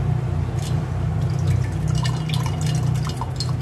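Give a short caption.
Steel spoon scooping oily mango pickle in a steel bowl and transferring it into a ceramic jar.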